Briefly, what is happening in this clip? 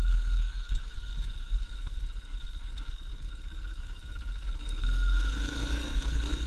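KTM EXC 450 single-cylinder four-stroke enduro bike's engine running as the bike is ridden.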